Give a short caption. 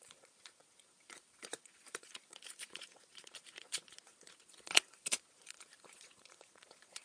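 Someone biting and chewing raw cucumber: a run of irregular crisp crunches, with a few louder ones scattered through.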